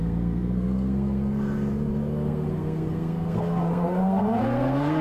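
Yamaha MT-09's three-cylinder engine, heard from the rider's seat, running at a steady cruise and then revving up with a rising pitch from about three and a half seconds in as the bike accelerates.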